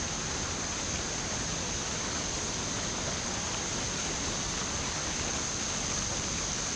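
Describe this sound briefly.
River water rushing and churning around a kayak in a fast-flowing gorge, a steady dense hiss of current and whitewater.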